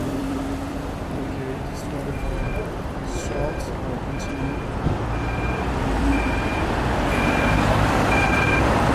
Soundscapes > Urban
crossroad bips in Sophia
Croassroad in Sophia, Bulgaria. Crossroad in Sophia focus on the bip sound for pedestrians. Cars are passing bye next to us, traffic.
voices, people, field-recording, ambience, cars, traffic, city, crossroad, pedestrians, Sophia, ambiance, Bulgaria, bip, street